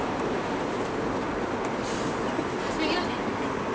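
Steady road and engine noise inside the cab of a moving Mercedes-Benz Sprinter 313 CDI van, its four-cylinder diesel running at cruising speed with tyre rumble from the road.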